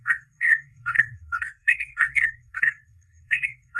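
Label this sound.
bulbul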